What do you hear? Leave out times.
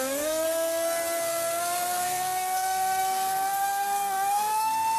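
T-Motor F60 2450kv brushless motor on a thrust stand, spinning a 5x4.5 bullnose propeller up from standstill under the throttle of a Little Bee 30A ESC. It gives a loud electric whine with propeller rush that rises in pitch in several steps as the throttle is raised, with the thrust climbing to about 900 g.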